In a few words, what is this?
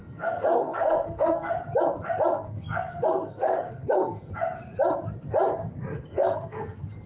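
dog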